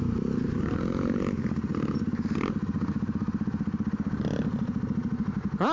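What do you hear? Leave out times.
Motorcycle engine running at low revs with a steady, rapid pulsing throb while riding up a dirt track.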